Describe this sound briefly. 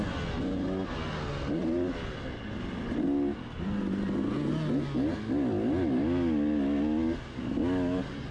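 Dirt bike engine revving hard, its pitch climbing and dropping again and again as the rider works the throttle and gears at speed, with brief dips when the throttle is rolled off.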